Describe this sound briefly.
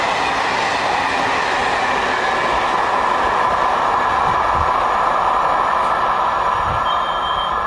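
Czechoslovak E499.0 'Bobina' electric locomotive hauling a passenger train through a station; the train's noise builds steadily as it approaches. It sounds short high-pitched whistle blasts in greeting.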